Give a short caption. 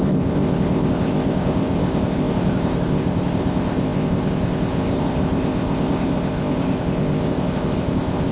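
Light aircraft's piston engine and propeller running steadily, heard inside the cockpit of an Evektor EV-97 Eurostar on approach to land.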